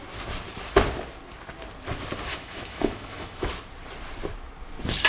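Soft, scattered knocks and handling noises of a hiking boot being taken off and set down by a wooden bunk. The sharpest knock comes about half a second in, and there is a brief rustle of clothing or bedding near the end.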